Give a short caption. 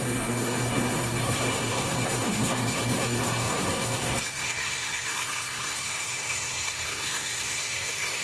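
Powermatic 143 14-inch vertical band saw switched on and running with a steady hum.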